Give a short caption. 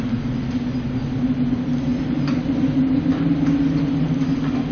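Steady low drone of a large bulk carrier's engine and machinery under a rushing noise of wind and sea in a storm, with scattered light clicks and rattles.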